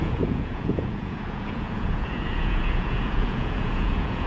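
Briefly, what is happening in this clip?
Busy city road traffic, cars and buses passing on the roads below in a steady rumble.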